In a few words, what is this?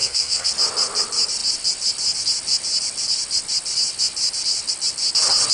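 insects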